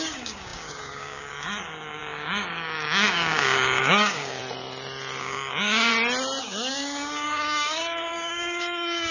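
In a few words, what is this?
RC car engine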